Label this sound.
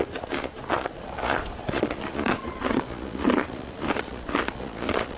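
chalk chewing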